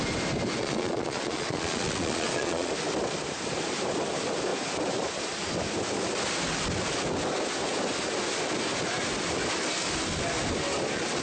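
Hurricane-force wind and driving rain in steady, gusting rushes, with heavy wind buffeting on the microphone.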